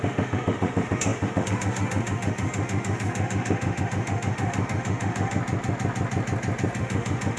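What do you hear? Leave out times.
Royal Enfield Bullet's single-cylinder engine idling with a steady, even beat.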